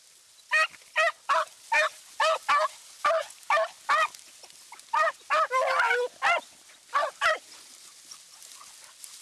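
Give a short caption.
Beagle baying.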